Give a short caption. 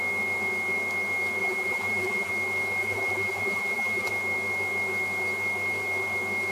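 Electric pottery wheel running.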